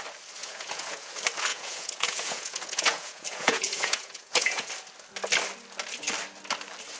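Rubber-gloved hands tossing and mixing chopped mustard greens, shredded carrot and chili powder in a large stainless steel basin: irregular rustling and crunching strokes. A steady low tone comes in about two-thirds of the way through.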